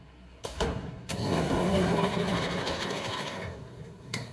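Semi-automatic paper tube cutting machine running a cut. Two sharp clunks start the cycle, then the row of circular blades cuts through the paper tube with a loud, dense rushing noise that lasts about two and a half seconds and fades. Two more sharp clunks come near the end.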